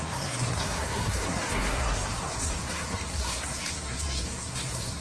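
Garden pond fountain splashing and trickling steadily, with a steady low hum underneath.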